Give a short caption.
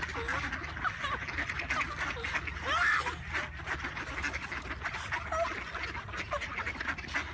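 A large flock of mallards quacking and calling continuously.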